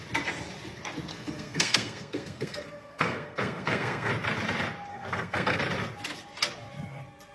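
Footsteps and handling noise from a phone carried through a house: irregular knocks and clicks over a rustling scrape.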